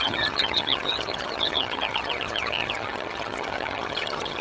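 Toilet flushing: a steady rush of water, with quick high gurgles and squeaks over the first three seconds.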